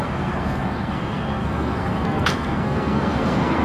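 Steady rushing noise of highway traffic heard outdoors, with one brief high chirp about two and a half seconds in.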